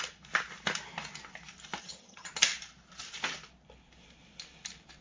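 Pages of a paper instruction booklet being handled and turned: a quick run of crinkles and rustles that thins out after about three and a half seconds.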